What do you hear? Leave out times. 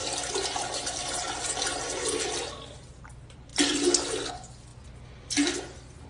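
A toilet flushing.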